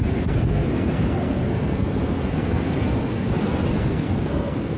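Ocean surf breaking and washing up a beach in a steady rush, with wind buffeting the microphone.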